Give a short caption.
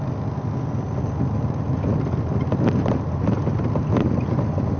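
Steady engine and road noise of a moving vehicle heard from inside its cabin.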